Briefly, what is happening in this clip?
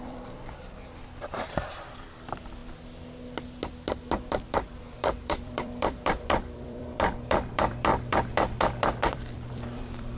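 Small hammer tapping frame nails through the wedge strip into the wooden top bar of a Hoffman beehive frame, pinning the wired foundation. Light, sharp taps in several short runs.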